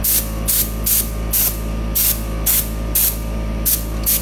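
Air compressor blow nozzle giving short, quick puffs of air, about two a second, over a steady low hum: pulsed blasts that push the wet paint around on the surface.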